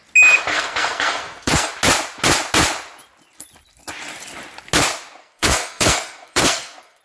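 A shot-timer beep, then a CZ pistol fired in rapid strings during a practical-shooting stage: four quick shots, a pause of about two seconds while the shooter moves, then five more.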